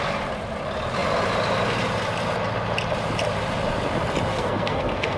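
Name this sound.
truck engine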